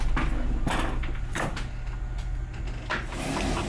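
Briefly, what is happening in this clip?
Sheets of paper being handled and folded by hand on a table: soft sliding and rustling with a few sharp clicks, over a steady low hum.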